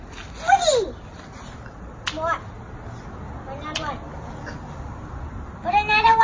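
A child's short wordless vocal calls with pitch sliding up and down, four in the first half, then a longer held call about five and a half seconds in.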